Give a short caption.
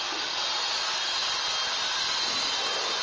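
Sure-Clip electric horse clippers running steadily with a thin high whine as the blades clip through a horse's thick coat.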